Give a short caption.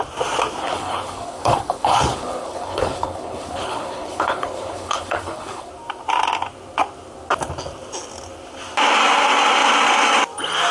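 Irregular sharp clicks and knocks of objects being handled.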